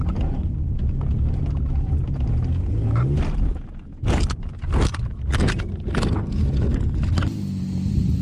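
Dodge Dakota pickup engine running hard inside the cab, its pitch rising about two and a half seconds in as the truck accelerates. It then drives through a fireball and over a jump, and a string of loud bangs and thuds follows as the truck lands and bounces several times. Near the end the truck's engine is heard from outside as it drives across the grass.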